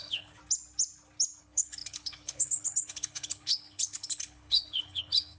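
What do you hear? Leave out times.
Caged male sunbird (the 'kolibri ninja' of Indonesian bird-keepers) singing non-stop.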